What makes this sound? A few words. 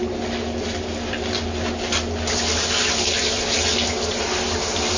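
shower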